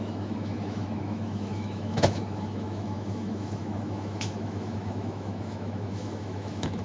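Steady low hum of supermarket chest freezers and store air handling, with one sharp knock about two seconds in and a couple of fainter clicks later.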